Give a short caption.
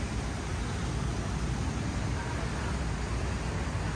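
Steady city street ambience: a continuous low rumble of traffic with a hiss over it, no single sound standing out.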